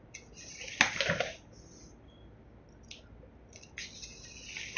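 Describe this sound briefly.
Paper pages of a handwritten file being turned one after another.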